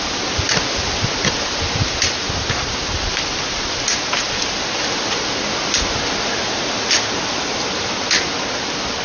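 Side cutters snipping off the loose tails of cable ties fastened along a bicycle frame: about seven sharp snips, roughly one a second, over a steady hiss.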